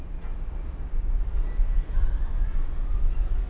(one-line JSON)
{"title": "cologne, sued, kyllstrasse, züge und kindergarten", "date": "2008-09-26 10:50:00", "description": "zugverkehr auf bahngleisen für güterverkehr und ICE betrieb nahe kindergarten, morgens\nsoundmap nrw:", "latitude": "50.92", "longitude": "6.96", "altitude": "54", "timezone": "Europe/Berlin"}